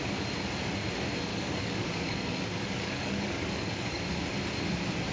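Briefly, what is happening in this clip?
Pratt & Whitney PT6A turboprop engine and its propeller running steadily on a ground test stand: a loud, even rush of noise with a steady high whine over a low hum.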